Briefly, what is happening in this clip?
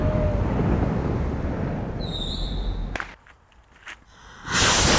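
Homemade aerial firework shell fired with a sharp crack.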